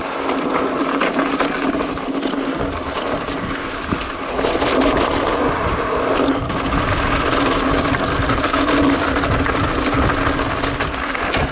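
Mountain bike riding fast down a dirt downhill trail: tyres rolling over loose dirt and stones, the bike clattering over bumps, and wind buffeting the camera microphone. A steady buzz runs underneath, and it all gets louder about five seconds in.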